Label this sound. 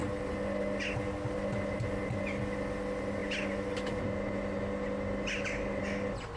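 washing machine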